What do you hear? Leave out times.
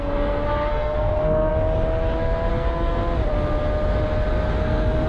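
Motorcycle engine running at riding speed under heavy, steady wind noise, its pitch drifting slowly up and down with a few small steps.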